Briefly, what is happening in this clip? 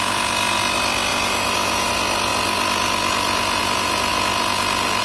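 GoMechanic 120-watt, 12-volt portable tyre inflator compressor running steadily as it pumps up a car tyre, a constant loud hum with the unit vibrating heavily.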